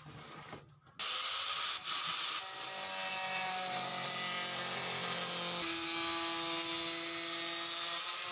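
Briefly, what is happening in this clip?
Angle grinder with a cut-off disc cutting through 1.4 mm galvanized iron sheet.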